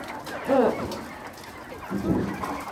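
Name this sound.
work noise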